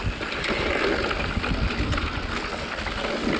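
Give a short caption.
Mountain bike riding down a dirt forest trail: tyres rolling over dirt and leaves and the bike rattling over the rough ground, with wind buffeting the microphone.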